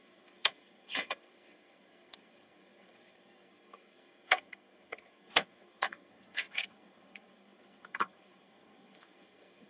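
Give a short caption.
Scattered sharp plastic clicks, taps and light scrapes as a 9-inch aftermarket instrument-cluster screen and its mounting clip are handled and seated into the holes along a Tesla Model 3's dashboard trim.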